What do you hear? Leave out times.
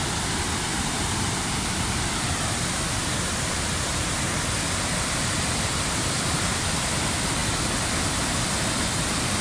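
Waterfall rushing: a steady wash of falling water that grows gradually louder over the stretch.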